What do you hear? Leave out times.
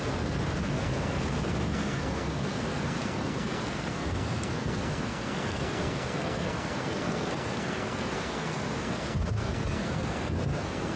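A rainstorm.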